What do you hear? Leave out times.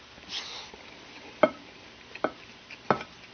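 Wooden spoon tapping and scraping on a ceramic plate as fried rice is scooped up, with soft chewing in between.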